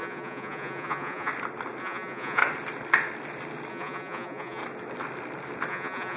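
Card packs and a cardboard box tray being handled: wrappers rustling and packs sliding out of the tray, with scattered light clicks, two sharper ones about two and a half seconds in.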